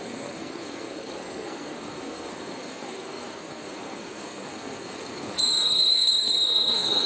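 A water polo referee's whistle blows one long, shrill blast about five seconds in. Before it there is a steady background of splashing water and noise from the pool hall.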